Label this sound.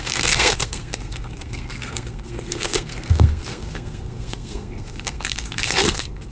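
card pack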